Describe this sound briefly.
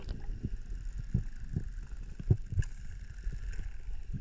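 Muffled underwater water noise on a camera microphone: a low rumble with irregular soft knocks and thumps.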